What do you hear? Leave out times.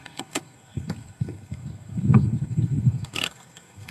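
Wire-mesh crab trap rattling and clinking as it is handled in a boat.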